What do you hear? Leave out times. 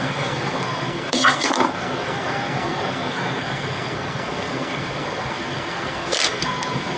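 Steady background hiss with brief, loud rustling scrapes close to the microphone.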